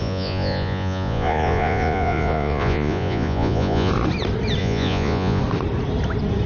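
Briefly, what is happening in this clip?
Village outdoor ambience: a rooster crowing and small birds calling at intervals over a steady faint hum.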